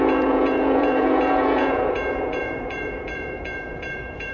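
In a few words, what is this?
train horn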